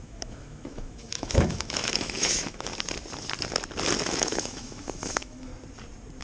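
A thump, then the crinkling and rustling of a sack of sugar being gripped and lifted off a truck bed, for about four seconds, with footsteps before and after.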